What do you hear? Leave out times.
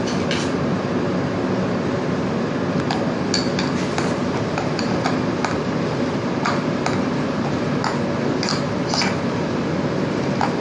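Scattered light clicks and knocks of a plastic floor-drain odour-seal trap being handled and set against a tabletop, over a steady background hum.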